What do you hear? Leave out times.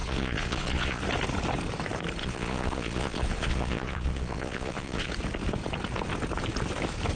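Mountain bike rolling downhill over a loose rocky track: continuous crunch of tyres on stones with many small clicks and rattles from the bike, and wind rumbling on the microphone.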